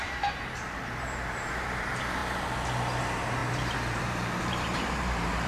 Avenue du Temple, Lausanne, Suisse - ambiance extérieure
rumeur urbaine depuis fenêtre captée par couple Schoeps